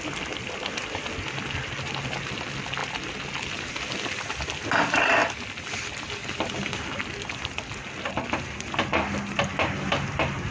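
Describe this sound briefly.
Mango curry bubbling in a pan, with a steady sizzle.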